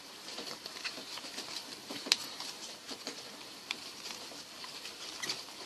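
Light rustling and small clicks of a paper sticker sheet and a plastic capsule half being handled over a plastic bag, with one sharper tap about two seconds in.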